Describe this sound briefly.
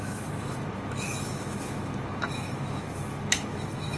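Dry Bi Tan Floating Snow jasmine green tea leaves rustling and scraping on a bamboo tea scoop as a bamboo pick pushes them into a porcelain gaiwan, in scattered light scrapes and ticks.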